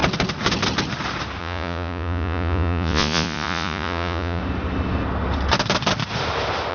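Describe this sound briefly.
Gepard self-propelled anti-aircraft guns firing their twin 35 mm autocannons in short bursts of rapid fire.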